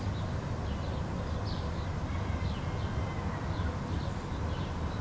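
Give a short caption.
Outdoor ambience.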